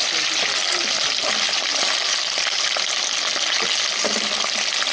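Pork pieces (Haitian griyo) deep-frying in hot oil in an aluminium pan: a steady sizzling hiss with scattered small pops, stirred with a metal utensil. The meat is being left to fry until well golden.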